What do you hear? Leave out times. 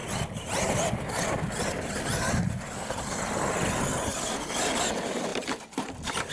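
Radio-controlled monster truck driving and jumping on a dirt track: its motor whines up and down with throttle over the tyre noise, with an occasional knock as it lands.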